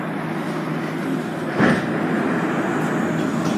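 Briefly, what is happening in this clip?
Inside the car of a Montreal metro Azur train standing at a station with its doors open: the steady hum of the stopped train.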